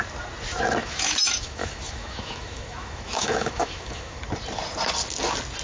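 Kitchen knife slicing into a green banana trunk: short crisp cuts and scrapes at irregular intervals, with handling of the fibrous stems.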